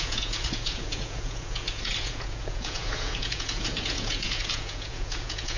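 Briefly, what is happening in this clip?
Typing on a computer keyboard: runs of quick keystrokes with brief pauses between them.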